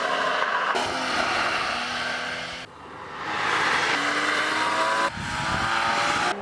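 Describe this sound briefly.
Porsche Boxster S 3.4-litre flat-six engine and exhaust revving and accelerating hard, its pitch climbing through each gear and dropping back at the shifts. The sound is broken several times by sudden cuts.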